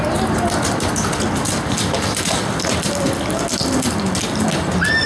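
A pony whinnies near the end, a high wavering call that starts about four and a half seconds in, after a stretch of low arena hubbub with scattered soft hoof knocks.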